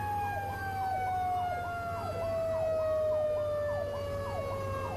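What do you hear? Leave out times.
Fire truck sirens heard from inside the cab of a 2002 Pierce Lance rescue truck on an emergency response.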